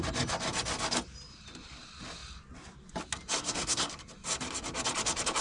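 A round sanding disc held in the fingers, rubbed by hand over a fibreglass bumper to take off stray body filler, in rapid short strokes. The strokes stop about a second in for nearly two seconds, then start again.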